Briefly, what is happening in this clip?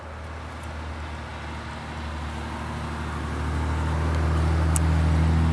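A motor vehicle passing.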